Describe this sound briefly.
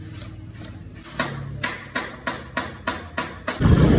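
An engine runs low and steady.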